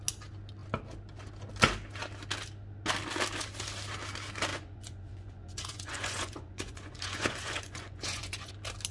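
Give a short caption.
Kitchen scissors cutting through the crisp baked crust of a flammekueche on baking paper.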